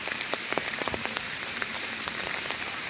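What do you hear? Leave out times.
Steady rain falling, an even hiss sprinkled with many close drops ticking.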